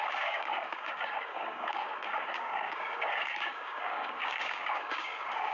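Two brown bears fighting: a dense, rough scuffle with many sharp cracks like snapping sticks and undergrowth. It is loudest at first and dies down in the second half as the bears break apart.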